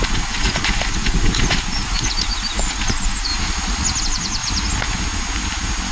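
A few sharp clicks from a spinning reel and rod being handled through a cast, over a steady low rush. Then short high chirps from a small bird, ending in a quick trill of about eight notes a little after the middle.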